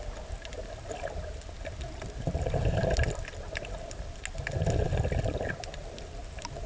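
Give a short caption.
Muffled underwater sound of a snorkeler breathing through a snorkel.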